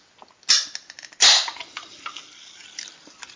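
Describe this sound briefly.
Eating noises from crispy fried chicken (Jollibee Chickenjoy).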